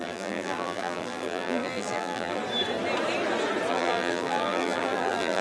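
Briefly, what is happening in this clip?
Hubbub of a large audience talking all at once in a hall as it breaks for the interval, no single voice standing out.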